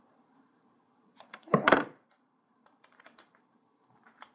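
Handling noise of craft materials on a table: one short, loud rustle a little under two seconds in, then a scatter of faint small clicks and taps as hands fiddle with an elastic band.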